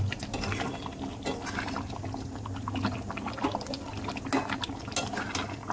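A metal utensil scraping and clinking against a pan as thick chicken kosha is stirred. The strokes come irregularly, with a sharper clink about four and a half seconds in.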